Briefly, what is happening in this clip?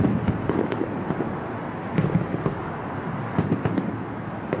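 Distant aerial fireworks shells bursting.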